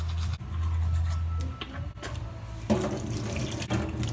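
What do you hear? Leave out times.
Toothbrush scrubbing teeth, in uneven strokes.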